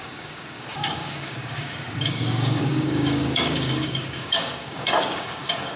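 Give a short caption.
Wire whisk stirring liquid in a saucepan.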